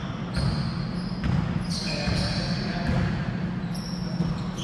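Indoor basketball game: a basketball bouncing on the court several times and a few short, high sneaker squeaks, over a steady low hum, in a large echoing gym.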